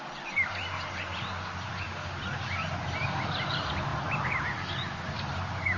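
Short, sharp, high chirping calls repeating about every second, with a busier patch of twittering in the middle and the two loudest chirps about half a second in and near the end, over a steady low hum.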